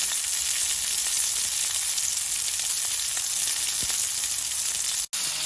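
Wood fire burning in a small B-6 folding grill stove, giving off a steady hiss with fine crackling ticks. The sound breaks off for an instant about five seconds in.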